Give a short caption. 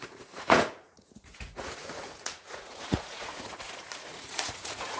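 Plastic courier bag and bubble wrap crinkling and tearing as a parcel is unwrapped by hand, with a few louder crackles.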